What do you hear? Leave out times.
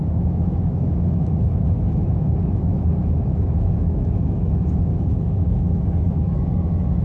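Airbus A319 cabin noise on descent: a steady low rumble of airflow and the hum of its CFM56 engines, with a few faint steady tones, heard from a window seat beside the wing.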